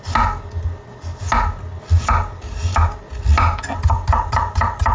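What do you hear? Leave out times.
Chef's knife chopping zucchini and carrot on a thick end-grain wooden board. A few separate knocks come first.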